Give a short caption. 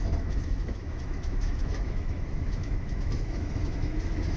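Steady engine and road rumble from inside a moving bus.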